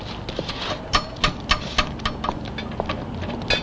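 Irregular sharp metallic clinks and taps of hand tools on car parts, about a dozen in a few seconds, some ringing briefly. The loudest strikes come about a second in and near the end.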